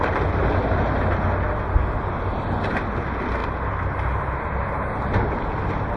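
Excavator demolishing a wood-frame house: the diesel engine runs steadily under the cracking and crunching of timber being torn apart by the grapple, with sharp cracks near the start, about two and a half seconds in and about five seconds in.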